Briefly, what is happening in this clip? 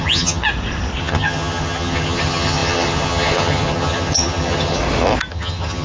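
Ducks calling on the water: scattered short calls.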